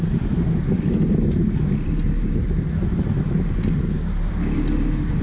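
Sport-fishing boat under way: a steady, loud low rumble of its engines mixed with wind buffeting the microphone and water churning past the stern.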